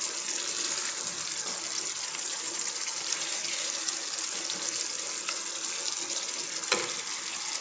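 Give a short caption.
Wet spiced masala bubbling and sizzling steadily in a non-stick kadai, a continuous hiss, with a couple of light knocks of a wooden spatula against the pan as the boiled eggs are lifted out.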